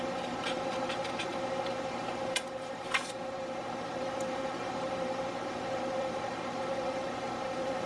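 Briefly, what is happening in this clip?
A few short snips of small scissors trimming the edge of a paper planner page.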